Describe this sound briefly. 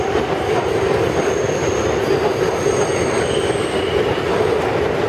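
R142A subway train pulling out of the station.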